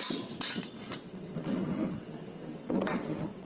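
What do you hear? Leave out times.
Clinks and knocks of dishes and metal utensils being handled.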